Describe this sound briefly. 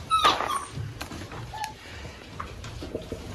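Weimaraner puppies about a month old whimpering.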